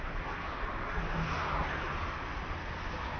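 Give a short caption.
A motor vehicle passing by on the street.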